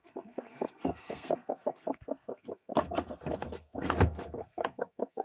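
Broody desi × Aseel cross hen clucking in a quick, even run of short clucks as she is disturbed off her eggs. Low knocks from the plastic crate being handled come in about halfway through.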